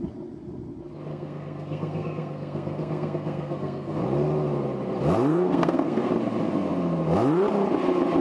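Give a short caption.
Ford Mustang engines revving through aftermarket exhausts, in three clips. First comes a 2014 Mustang GT's 5.0 V8 with an off-road H-pipe, held high and steady.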